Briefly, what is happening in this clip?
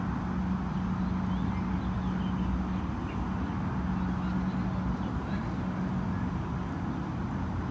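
A steady, machine-like background hum with a constant low tone, with a few faint, brief high chirps now and then.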